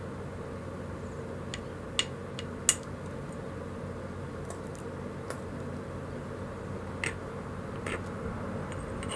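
Pressure flaking a stone biface knife with a pointed flaker: scattered sharp clicks as small flakes snap off the edge, the loudest about two and a half seconds in, and a quick run of fine scratchy ticks near the end, over a steady low hum.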